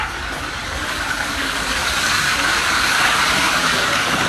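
Car driving along: a steady low road rumble with a hiss that swells in the middle and eases off near the end.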